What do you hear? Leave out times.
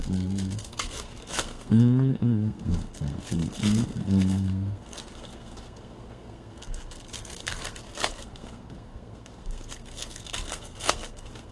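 Trading-card pack wrappers being torn open and crinkled by hand: scattered rustles and tears with small clicks.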